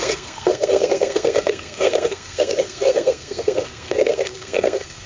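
Flat metal spatula scraping and stirring scrambled egg around a hot metal pan in quick repeated strokes, about two a second, over a light sizzle of frying.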